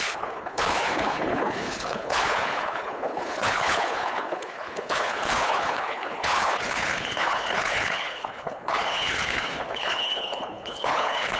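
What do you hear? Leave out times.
New Year's Eve fireworks: a dense, continuous crackling of firecrackers and batteries.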